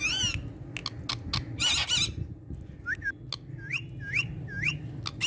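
Indian ringneck parakeet calling: harsh squawks near the start, again about one and a half seconds in and at the end, with a run of short rising whistled notes in between.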